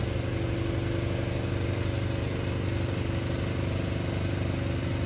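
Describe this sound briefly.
An engine running steadily with a low hum while the shed-carrying trailer is moved on its sideways wheels.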